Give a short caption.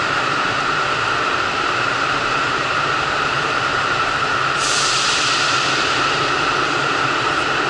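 KiHa 85 diesel railcar standing at the platform with its engines idling, a steady drone.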